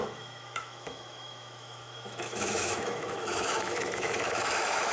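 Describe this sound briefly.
A motor-driven boring rod reams out the inside of a bamboo dongxiao tube: a harsh, loud scraping whir over a steady motor hum.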